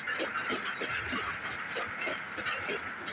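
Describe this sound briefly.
Loaded two-tier car-carrier freight wagons rolling past close by, a steady rushing wheel-on-rail noise with many irregular clicks and knocks from the wheels and couplings.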